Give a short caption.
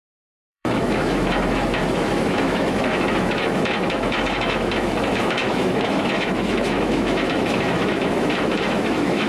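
Small mine tour train riding through a rock tunnel.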